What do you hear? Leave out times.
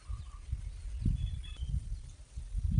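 Wind buffeting a phone microphone, with the rustle and crackle of someone walking through dry grass and fallen teak leaves.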